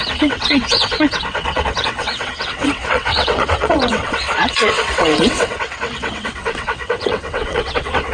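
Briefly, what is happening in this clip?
A Rottweiler panting steadily.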